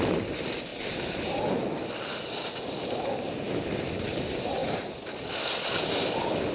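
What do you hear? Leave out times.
Wind rushing over the microphone of a skier's camera during a downhill run.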